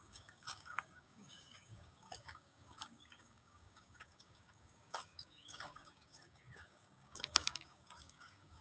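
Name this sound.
footsteps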